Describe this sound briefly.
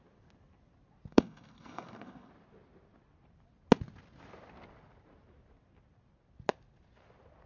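Aerial fireworks bursting overhead.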